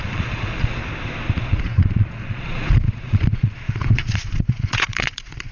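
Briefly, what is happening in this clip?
Skis hissing and scraping over packed snow, under a steady wind rumble on a GoPro microphone.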